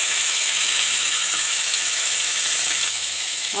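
Oil sizzling steadily in a kadhai as masala-stuffed green tomatoes shallow-fry uncovered over a low flame; the tomatoes are cooked through and ready to come off the heat.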